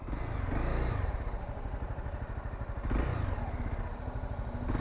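Honda Sahara 300's single-cylinder engine running under throttle as the bike rides off, rising in pitch in the first second and again after a brief knock about three seconds in.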